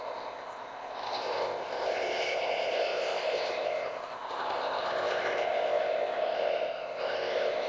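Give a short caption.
Radio-controlled scale model construction vehicles, a wheel loader and a 6x6 truck, driving under power.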